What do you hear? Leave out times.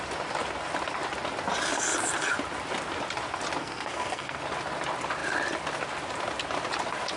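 Scattered small clicks and knocks of cooked snail shells being handled in a clay bowl, over a steady background hiss.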